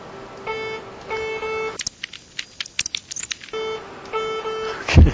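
AUR robotic lamp arm's motors whining at a steady pitch in two short stretches as the arm moves, with a run of quick sharp clicks in between. A brief loud low thud comes near the end.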